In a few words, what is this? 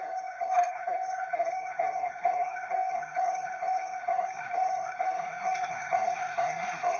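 level crossing alarm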